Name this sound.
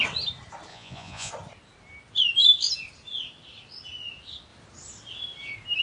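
bird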